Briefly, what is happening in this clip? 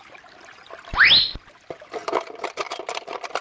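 Shallow stream water trickling over rocks.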